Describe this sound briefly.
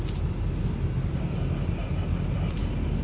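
Engine and road noise inside a car's cabin while driving in traffic: a steady low rumble that swells and eases as the car speeds up and slows.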